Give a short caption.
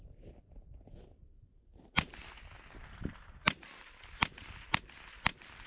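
Pistol being fired.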